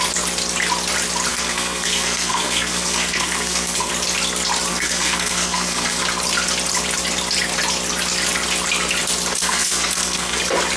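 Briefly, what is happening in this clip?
Aquaponics system water trickling and splashing steadily, over a low steady hum.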